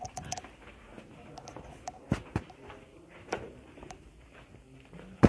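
Footsteps in a tunnel: a few scattered steps and scuffs, the loudest near the end, over a faint murmur of voices.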